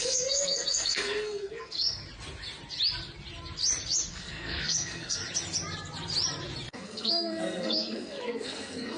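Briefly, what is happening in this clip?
Sunbird calling: runs of short, high chirps repeated again and again, with a lower wavering bird call also heard a few times.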